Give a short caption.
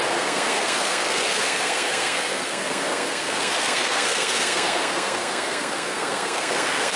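Small ocean waves washing onto a sandy beach.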